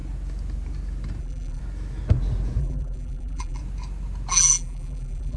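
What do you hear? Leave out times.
Metal wear plate and raw water pump housing knocking and clinking together as the plate is test-fitted by hand.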